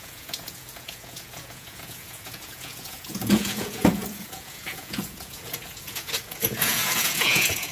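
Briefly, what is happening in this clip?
Rainwater dripping and pattering in light, scattered ticks.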